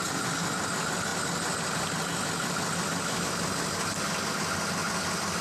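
Steady mechanical hum under a hiss, with a faint high whine held throughout.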